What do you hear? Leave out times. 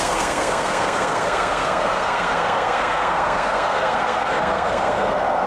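A4 Pacific three-cylinder steam locomotive and its coaches passing at speed.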